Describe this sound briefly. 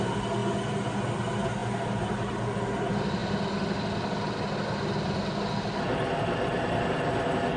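Metal lathe running steadily, its motor and gears humming, while a cutting tool faces and turns a crank web counterweight.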